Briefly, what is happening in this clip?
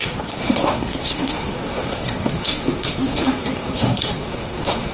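A man eating noodles with boiled eggs: close, wet mouth sounds of chewing and slurping, with many irregular sharp clicks and smacks.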